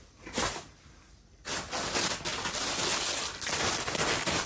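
Packaging and items being handled: a brief rustle about half a second in, then a longer stretch of irregular rustling and crinkling from about one and a half seconds in.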